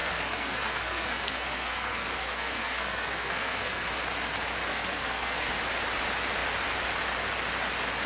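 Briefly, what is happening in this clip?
Steady rain falling on the forest and pattering on the camp tarp overhead.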